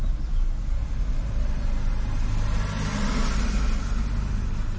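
Inside a moving car: the steady low rumble of the engine and road, with a hiss swelling louder about three seconds in.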